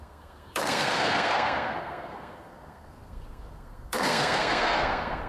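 Two rifle shots from a Tikka UPR in 6.5 Creedmoor, about three and a half seconds apart. Each is a sharp crack followed by a long echoing decay.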